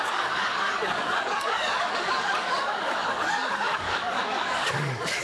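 Studio audience laughing heavily and continuously, with the actors breaking into laughter.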